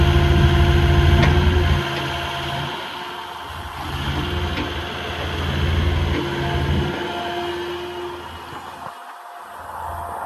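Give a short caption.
Kubota KX080-4 midi excavator's four-cylinder diesel engine running, its load rising and falling as the hydraulics work the boom and bucket.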